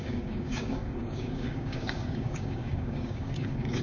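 Footsteps of a hiker walking on a trail, about two steps a second, over a steady low rumble on the microphone.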